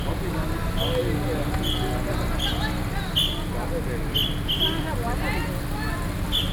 隆山路, 三芝區茂長里 - Walking through the traditional fair parade
Walking through the traditional fair parade, Traffic Sound
Binaural recordings, Sony PCM D50